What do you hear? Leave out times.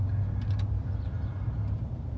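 Scattered metallic clicks and clinks of a hand tool working on an Edelbrock 1406 carburetor's fittings.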